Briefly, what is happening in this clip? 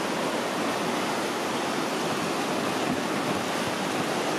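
Whitewater rapids rushing steadily over a low drop in a slalom channel.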